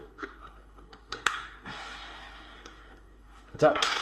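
Screwdriver tip clicking and tapping against the metal head-actuator arm inside an opened hard disk drive: a run of light, sharp clicks, then a short soft scrape.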